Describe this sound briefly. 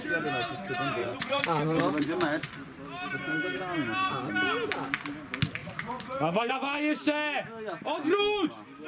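Several men's voices calling and talking over one another on a football pitch.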